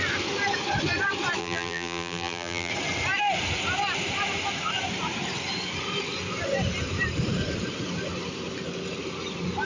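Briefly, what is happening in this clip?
Iseki combine harvester's engine running steadily, a constant hum under men's voices.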